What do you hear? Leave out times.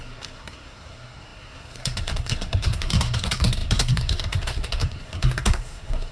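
Typing on a computer keyboard: rapid keystrokes in two runs.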